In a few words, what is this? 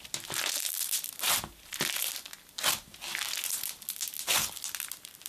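slime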